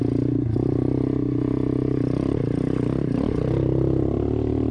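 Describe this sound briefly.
YCF 125 pit bike's single-cylinder four-stroke engine running continuously, its pitch rising and falling with the throttle while riding a rough dirt trail.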